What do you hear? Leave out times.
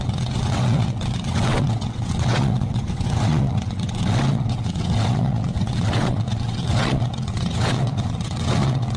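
Twin supercharged engines of a dragster running.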